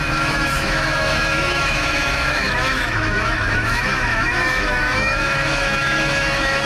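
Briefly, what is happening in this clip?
Racing snowmobile engine running hard at high revs while the sled skims across open water, a steady loud whine.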